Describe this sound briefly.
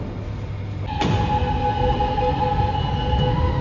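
Train running.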